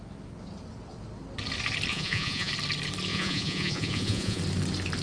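Chopped chillies, shallots and garlic dropped into hot oil in a wok, sizzling and crackling strongly, starting suddenly about one and a half seconds in.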